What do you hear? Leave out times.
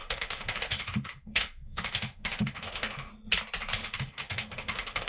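Fast, continuous typing on a custom mechanical keyboard: a YMDK Wings Alice-layout board with Akko Jelly Black linear switches and Akko Neon keycaps. It makes a rapid, unbroken clatter of keystrokes.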